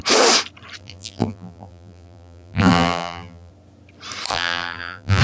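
A man breathing out and sighing close to a microphone, about four short breaths over a few seconds, with a few small clicks between them.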